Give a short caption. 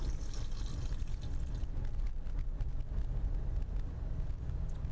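Road and engine noise inside a moving car's cabin: a steady low rumble.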